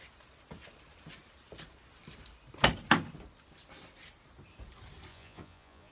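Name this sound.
car engine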